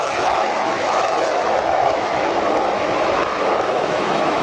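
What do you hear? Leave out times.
F-14A Tomcat's twin TF30 turbofan engines running at takeoff power through the takeoff roll and lift-off as a loud, dense jet noise.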